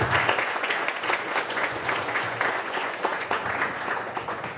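Audience applauding, dense clapping that gradually dies away toward the end.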